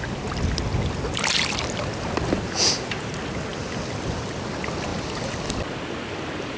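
Steady rush of river current, with two brief splashes about a second and a half and two and a half seconds in.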